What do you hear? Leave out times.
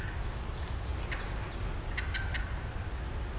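Wild turkey hen calling with short, sharp clucks and yelps.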